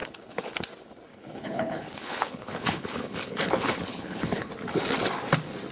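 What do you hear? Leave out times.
Clattering, knocks and rustling as a burning frying pan is carried outside.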